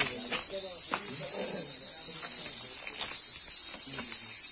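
A steady high-pitched hiss, with faint voices murmuring underneath and a few short crunches of footsteps on charred debris.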